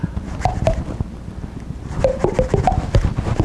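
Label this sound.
clicks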